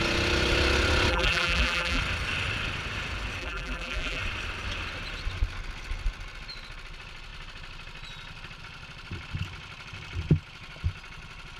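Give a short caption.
Go-kart engine heard from on board.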